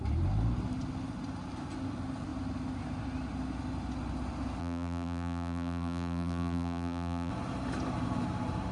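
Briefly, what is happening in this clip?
Farm machinery engine running steadily.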